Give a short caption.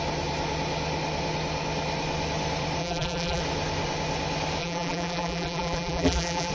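Automatic paper core cutting machine running, a steady electric motor hum.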